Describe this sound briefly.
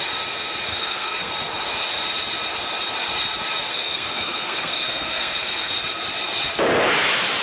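F-35C's Pratt & Whitney F135 turbofan.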